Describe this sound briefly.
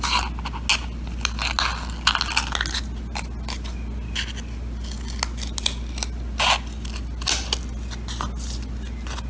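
Scissors snipping through the thin plastic wall of a water bottle, a series of short, irregular cuts with small crackles of the plastic.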